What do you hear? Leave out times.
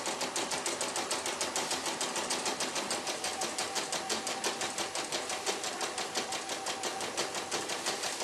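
CNY E900 portable computerized embroidery machine stitching a design, its needle going up and down in a rapid, even clatter. It gets a little quieter after about the first two-thirds.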